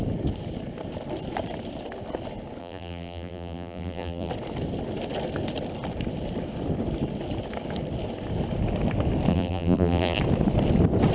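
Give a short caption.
Mountain bike riding over a rough trail.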